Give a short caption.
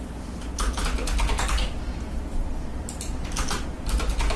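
Typing on a computer keyboard: several short runs of key clicks with pauses between.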